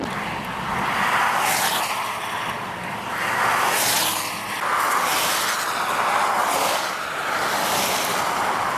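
Traffic passing on a highway: tyre and road hiss swelling and fading several times, about two seconds apart. A couple of sharp knocks come right at the end.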